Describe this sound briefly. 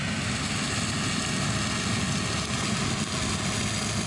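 John Deere X9 1100 combine harvester running steadily while harvesting corn, a continuous heavy engine drone.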